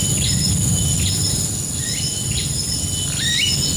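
Rural outdoor ambience: a steady, high-pitched insect drone, with an animal call repeating about every two-thirds of a second, each one rising in pitch and then holding a level note. A low rumble runs underneath.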